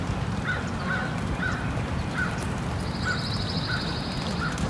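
A bird calling a short, clipped note over and over, about seven times, with a buzzy trill joining from a little past the middle for about two seconds, over a steady low rumble.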